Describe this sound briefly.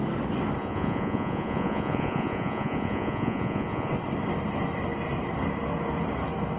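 Diesel-electric freight locomotive running as it slowly moves a train of hopper wagons along the track: a steady rumble of engine and wheels on rail, with a faint steady whine throughout.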